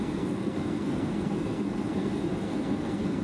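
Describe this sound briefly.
Steady cabin noise of a Boeing 737-800 airliner on approach: engine and airflow noise with a constant low hum.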